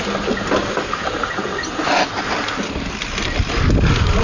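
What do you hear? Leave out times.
Wind buffeting the microphone over the rumble of mountain-bike tyres rolling on a rocky dirt trail, with scattered clicks and rattles from gravel and the bike.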